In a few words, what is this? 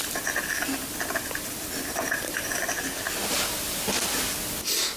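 rain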